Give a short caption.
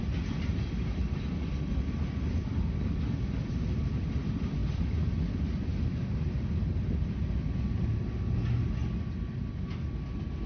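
Freight train cars rolling past: a steady low rumble of steel wheels on the rails.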